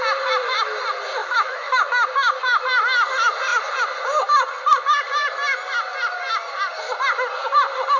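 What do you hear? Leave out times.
A group of women laughing together, several voices overlapping in quick, repeated rising-and-falling laughs.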